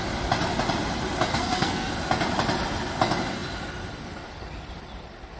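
Electric passenger train running past, its wheels clicking over rail joints about once a second, then fading away as it recedes.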